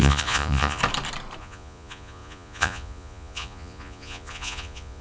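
Typing on a computer keyboard: irregular, quick key clicks as a command is entered.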